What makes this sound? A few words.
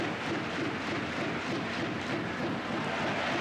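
crowd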